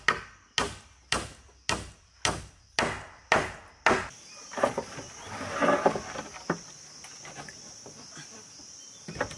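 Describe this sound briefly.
Hammer driving steel nails into rough wooden planks.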